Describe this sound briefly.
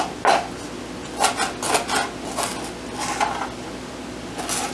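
Kitchen knife chopping cherry tomatoes on a plastic cutting board, giving irregular taps and scrapes.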